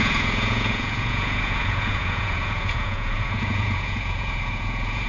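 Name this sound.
vehicle engine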